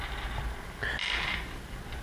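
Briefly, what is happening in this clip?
A few faint light clicks of small steel machine screws being picked up and set down on a tabletop.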